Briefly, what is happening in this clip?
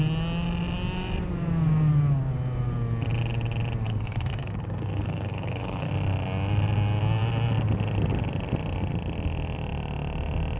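Onboard sound of a TaG racing kart's two-stroke engine at race pace.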